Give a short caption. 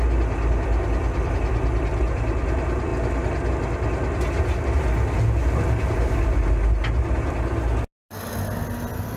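Dresser 560 wheel loader's big International diesel engine running steadily, heard from the operator's seat.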